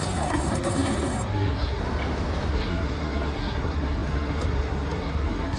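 Outdoor city ambience: a steady low rumble of distant traffic with small birds chirping now and then.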